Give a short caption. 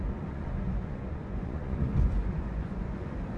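Road noise inside a moving car's cabin.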